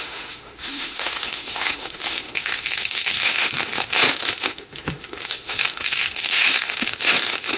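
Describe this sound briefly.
Foil wrappers of 2018 Panini Diamond Kings trading-card packs being torn open and crinkled by hand, an uneven, continual rustling and ripping.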